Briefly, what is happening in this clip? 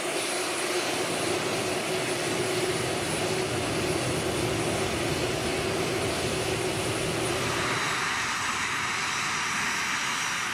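Boeing 737-400's CFM56 turbofan engines running at low power, a steady jet rumble and hiss with a thin high whine.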